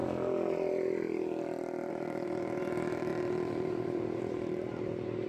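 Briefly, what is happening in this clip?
Road traffic passing close by.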